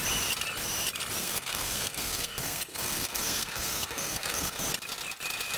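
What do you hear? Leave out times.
Continuous clattering and rattling of thin sheet metal being handled and clamped on a steel tool-cabinet bench, with a faint steady high whine through much of it.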